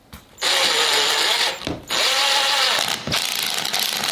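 Cordless driver driving a 2-inch screw into plywood: two short runs of the motor spinning up and down, then a fast run of clicks as the screw is driven home.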